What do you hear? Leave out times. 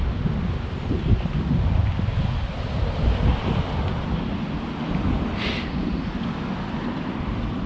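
Wind buffeting the camera microphone: an uneven low rumble that rises and falls in gusts, with a few faint clicks.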